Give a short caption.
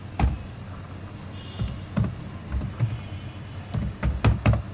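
Computer keyboard typing: single key clicks at an unhurried, uneven pace, in short runs with brief pauses.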